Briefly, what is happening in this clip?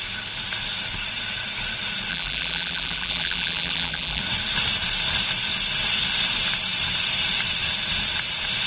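Motorcycle riding along at speed, its engine running under a steady rush of wind over the onboard camera's microphone.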